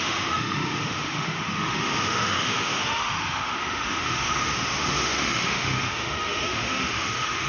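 Steady traffic noise of motorcycles and cars passing on a wet road.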